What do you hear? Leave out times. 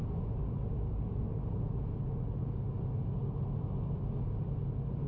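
Steady in-cabin road and engine rumble of a 2022 Honda Accord Sport 1.5T cruising at highway speed.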